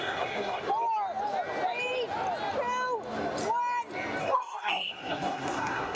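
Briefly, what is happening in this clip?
Many voices at once in a large arena: spectators and coaches calling out and talking over one another around wrestling mats.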